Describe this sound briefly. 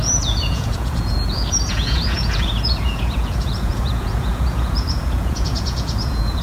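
Small birds chirping in many short, quick calls all through, over a steady low background rumble.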